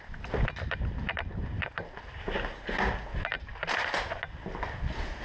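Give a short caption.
A player moving fast with a head-mounted camera: low rubbing and rumbling handling noise, with many sharp, irregular clacks throughout.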